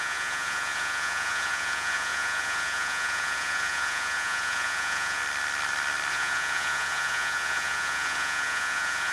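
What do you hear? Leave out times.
Challenger II ultralight's engine and propeller running steadily at power.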